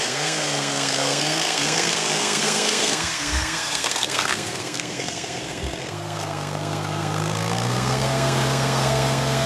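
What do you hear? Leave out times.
A chainsaw cutting through a log.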